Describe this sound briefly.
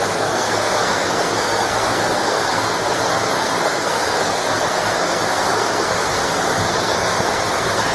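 Very heavy rain pouring down, a loud, steady, unbroken rush of water.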